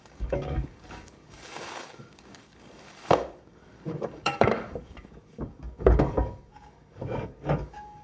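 Metal lathe bed parts being moved and set down on a wooden workbench: several knocks and clanks of metal on wood and metal, with a brief scraping slide early on.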